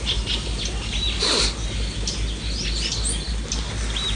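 Small birds chirping, short high chirps scattered through, with one louder sound with a falling tail about one and a half seconds in, over a steady low rumble.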